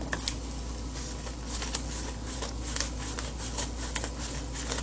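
Yellow padded paper mailer being handled and pulled open by hand: irregular crinkling and rustling with many small sharp crackles.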